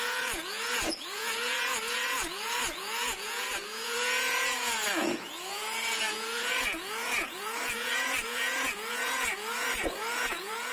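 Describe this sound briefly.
Corded electric hand planer shaving a large wooden log.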